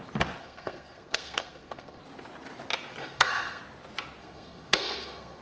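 Irregular sharp clicks and knocks of engine-bay parts being handled and fitted as the air intake duct is refitted, about eight in a few seconds, the loudest a little past the middle and another near the end.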